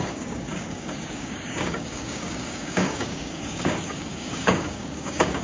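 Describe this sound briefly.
Food frying in a pan on a camp cooker: a steady sizzle with several sharp clicks and scrapes of a utensil against the pan.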